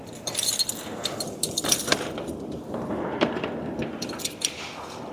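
Light clinking and jingling with scattered small knocks and handling noises.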